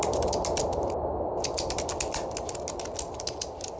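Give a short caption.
Rapid, irregular keyboard-typing clicks.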